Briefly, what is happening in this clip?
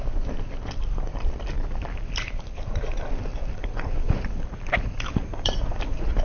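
Close-miked eating by hand: fingers squelching and mixing rice with fish curry on a steel plate, with chewing and wet mouth clicks.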